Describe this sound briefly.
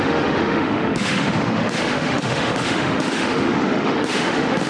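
Aerial fireworks shells bursting in a dense, continuous barrage.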